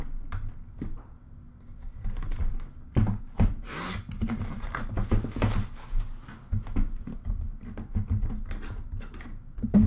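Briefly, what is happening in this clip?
Hockey card box packaging being unwrapped and opened by hand: wrapping tearing and crinkling, with cardboard rubbing and tapping.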